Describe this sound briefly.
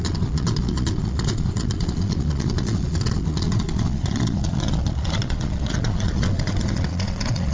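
Custom C3 Corvette's V8 running at idle through chrome side-exit exhaust pipes, a steady, deep exhaust note.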